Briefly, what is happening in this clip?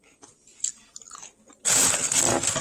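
Crisp fried corn tostada crunching as it is eaten, close to the microphone.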